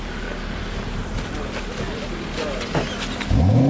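A car engine comes in loudly near the end, its pitch rising and then easing slowly down as it revs. Before that there is only low background noise with faint voices.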